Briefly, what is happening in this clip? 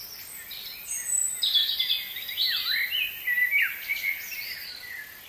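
Several birds chirping and calling at once, a dense chatter of short, quick notes that comes in busy spells with brief lulls, over a steady high-pitched hiss.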